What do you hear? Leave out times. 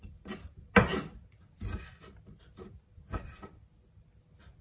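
Kitchen knife cutting cherry tomatoes in half on a wooden chopping board.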